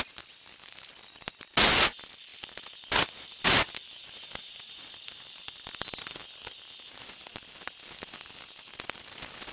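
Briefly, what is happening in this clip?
Pole pruner cutting overhead in vines and thin wood.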